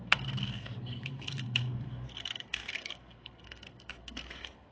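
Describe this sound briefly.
Hard slate pencil sticks and broken pieces clicking and clattering against each other and the plastic bowl as hands pick through them, with some light scraping. Irregular sharp clicks.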